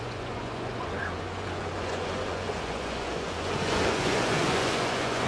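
Ocean surf breaking and washing over a rocky shoreline, growing louder about four seconds in as a wave surges across the rocks.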